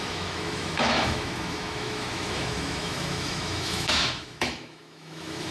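Flat crib panels set down onto a stack on a wooden workbench: two sharp knocks about three seconds apart, with a lighter knock just after the second, over a steady background hum.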